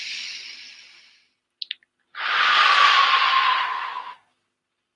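A man takes one deep breath close to a headset microphone: a softer in-breath of about two seconds, a couple of small mouth clicks, then a louder out-breath of about two seconds with a faint falling whistle in it.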